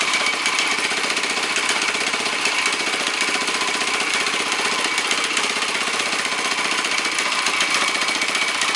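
Ducati Cucciolo four-stroke single-cylinder engine running steadily on the bench, with a rapid, even beat.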